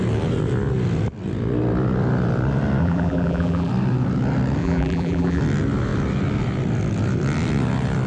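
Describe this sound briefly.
Honda CRF110F pit bike's single-cylinder four-stroke engine running hard under racing throttle, heard from on the bike.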